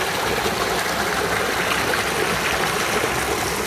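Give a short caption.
Creek water rushing and splashing down a small cascade over rock ledges.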